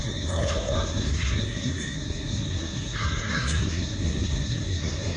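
A steel spatula stirring cooked black-eyed peas in a kadai: faint scraping with a few light clicks against the pan, over a steady low hum.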